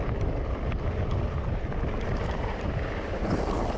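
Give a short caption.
Wind rushing over the microphone and mountain-bike tyres rolling over a rough trail, with frequent small clicks and rattles.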